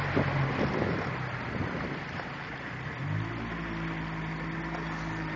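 Small fishing boat's engine running steadily under way, over wind and water noise. About three seconds in, its pitch dips briefly and then settles at a slightly higher, steady note.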